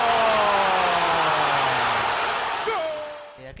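A TV football commentator's long drawn-out goal cry, one held note slowly falling in pitch, over a stadium crowd cheering a goal. The cry ends about two seconds in, and the crowd noise fades out shortly after.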